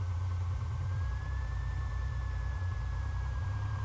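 Piper Saratoga's six-cylinder Lycoming piston engine idling at low power while taxiing, a steady low drone. A faint thin whine sits above it, rising slightly about a second in and then settling back.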